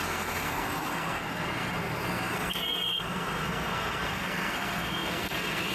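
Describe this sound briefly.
Steady roadside traffic noise from cars and other vehicles passing on a highway.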